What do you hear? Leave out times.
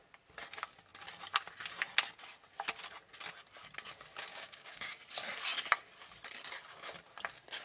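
Tissue-foil paper crinkling and crackling under the fingers as it is folded and pressed into shape. The crackles come irregularly, with brief quieter pauses.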